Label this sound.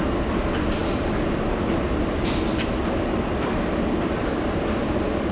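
subway train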